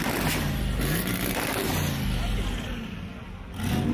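Lowered square-body Chevrolet pickup's engine running as the truck rolls slowly past, with voices in the background.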